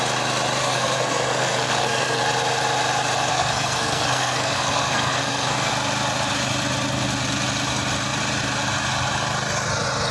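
Walk-behind fodder reaper's small petrol engine running steadily at working speed while its cutter bar mows through grass.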